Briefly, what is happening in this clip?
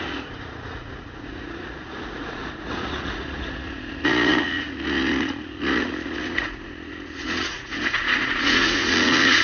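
Enduro motorcycle engine revving repeatedly, its pitch sweeping up and down.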